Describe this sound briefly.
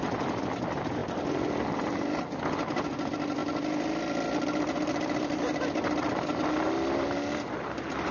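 Quad bike engine running steadily under way through sand, its tone wavering a little, over heavy rushing noise.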